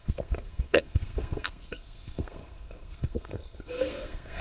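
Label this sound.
footsteps and breathing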